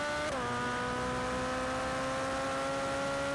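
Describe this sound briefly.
Ferrari 458 Speciale's naturally aspirated 4.5-litre V8 at full throttle on track.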